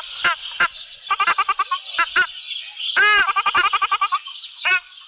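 Ruddy shelducks calling: goose-like honking calls that come in quick runs of several calls, with short pauses between the runs, over a steady high-pitched hiss.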